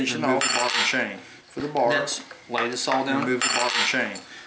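Metal chainsaw parts clinking and rattling as they are handled and set down, with two sharper clinks, about half a second in and again about three and a half seconds in.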